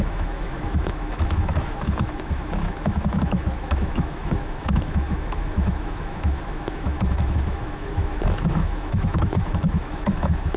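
Typing on a computer keyboard: irregular keystroke clicks in quick runs with short pauses between them, as code is typed.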